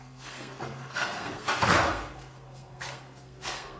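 Old wooden door being pulled open by hand, scraping and rattling, with a heavy knock about halfway through and a smaller bump near the end.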